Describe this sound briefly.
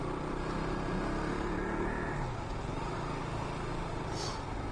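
Motorcycle riding with wind rushing over the microphone.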